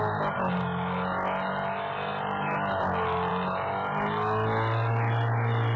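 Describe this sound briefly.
Speedboat engine running at low revs.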